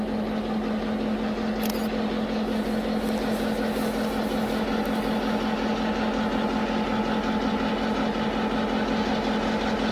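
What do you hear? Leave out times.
EMD GP9 diesel locomotive's 16-cylinder two-stroke engine running with a steady drone, growing steadily louder as it approaches.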